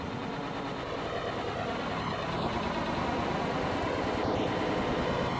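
A steady engine drone, growing a little louder about one and a half seconds in.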